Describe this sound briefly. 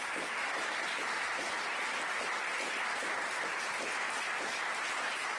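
Audience applauding: a dense, steady clapping.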